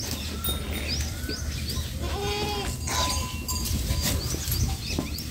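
Goat kids bleating faintly in a pen, with one clearer bleat a little before halfway.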